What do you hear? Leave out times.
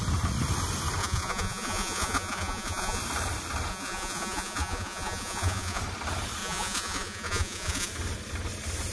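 Tractor engine running steadily to drive a pesticide spray pump, under an even hiss, with a couple of louder swells in the rumble.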